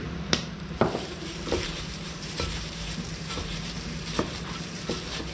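Kitchen sounds: a steady sizzling hiss of food frying, with a utensil clinking sharply against cookware about six times.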